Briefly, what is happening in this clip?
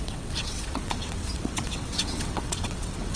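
A ferret licking and chewing cream and Christmas pudding from a bowl: faint, irregular small clicks and smacks of eating.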